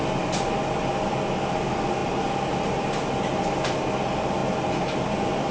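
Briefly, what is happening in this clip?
A kitchen appliance running with a steady hum, with light ticks here and there.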